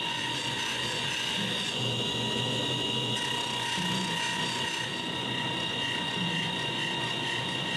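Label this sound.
machinery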